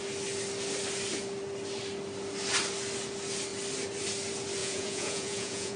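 Charcoal scraping and rubbing across a large sheet of paper in drawing strokes, with one sharper scrape about two seconds in, then a run of short quick strokes about three a second that stops shortly before the end.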